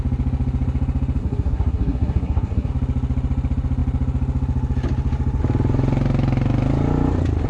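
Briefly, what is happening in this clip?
2017 Honda Recon 250 ATV's single-cylinder engine running.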